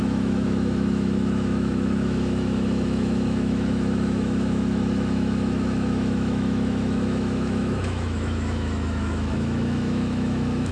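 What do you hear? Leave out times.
CFMoto CForce 1000 ATV's V-twin engine through an aftermarket Akrapovic exhaust, held at steady high revs under way.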